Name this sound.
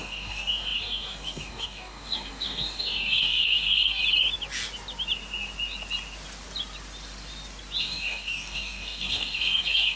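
bird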